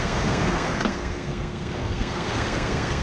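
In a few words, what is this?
boat wake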